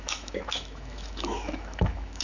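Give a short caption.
Close-miked eating: chewing, biting and wet mouth smacks as chicken curry and rice are eaten by hand, a dense run of short clicks over a steady low hum.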